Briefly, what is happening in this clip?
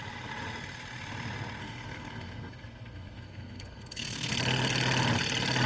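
Wood lathe turning a cherry bowl blank while a gouge cuts it: a loud rough cutting noise in spells, with brief breaks where the tool comes off the wood, over the lathe motor's steady hum.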